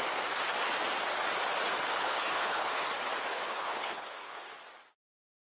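Steady rush of a waterfall's falling water, fading out and gone a little over four and a half seconds in.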